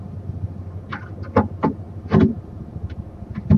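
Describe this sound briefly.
A barn owl moving about on a wooden nest box roof: an irregular run of knocks and scrapes, a few of them sharp and loud, over a steady low hum.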